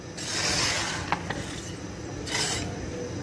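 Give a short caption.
Large electric dough mixer running with a steady hum.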